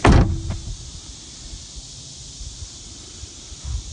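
A car door on a 1988 Chrysler Fifth Avenue slammed shut once, a single loud thud about a quarter second in, with a short ring after it. A steady high hiss of insects runs underneath.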